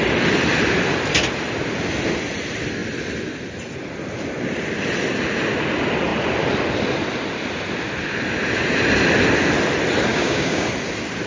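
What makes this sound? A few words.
ocean surf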